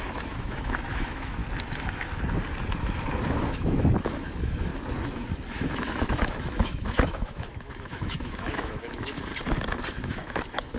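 Mountain bike descending a rough forest trail: wind buffeting the microphone over tyre noise on dirt and roots, with many sharp knocks and rattles from the bike over bumps, more of them in the second half.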